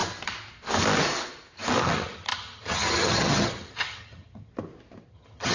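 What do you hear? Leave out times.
DeWalt cordless drill with a half-inch bit boring through the side of a plastic box.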